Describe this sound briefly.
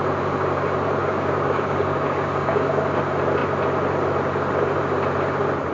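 Cessna 152's four-cylinder Lycoming O-235 engine running steadily at low power on the ground, heard from inside the cockpit.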